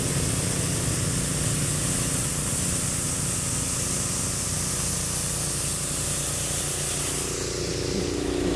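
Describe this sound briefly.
ATV engine running while an Iron Baltic hydraulically driven rotary sweeper brush scrubs grit and dust off a gravel road.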